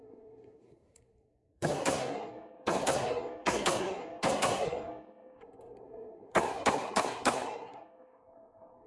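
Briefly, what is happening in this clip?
AR-15 rifle fired in quick strings of shots, each shot trailing off in an echo. The shooting comes in two flurries.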